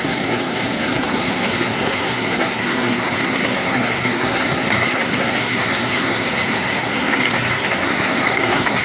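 Hot oil bubbling and sizzling steadily around pieces of scone dough deep-frying in a pot, with a few faint clicks.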